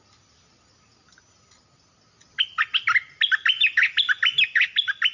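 A bulbul (merbah lekir) singing a quick run of loud slurred notes, lasting about three seconds and starting a little over two seconds in.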